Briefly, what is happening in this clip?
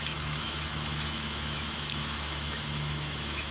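A flock of young ducklings peeping softly over steady outdoor background noise.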